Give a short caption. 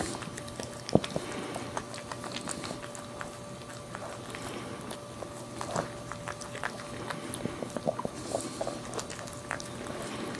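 A dog licking and chewing.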